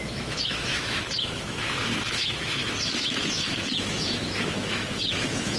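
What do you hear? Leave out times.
Small birds chirping and singing in short, high calls, repeated many times, over a soft rustle of compost being pressed around a potted plant by gloved hands.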